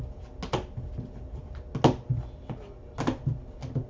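A few sharp clicks and taps, about four loud ones at uneven spacing with fainter ones between, as of hard objects being handled on a table.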